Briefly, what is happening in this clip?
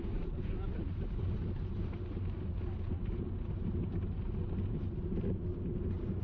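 Steady wind rumble on a bike-mounted GoPro's microphone while riding, mixed with bicycle tyres rolling over a dirt path.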